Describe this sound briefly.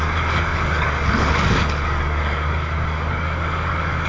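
Link-Belt excavator's diesel engine running steadily while its bucket tears into a wooden house, with three bursts of crunching, cracking timber.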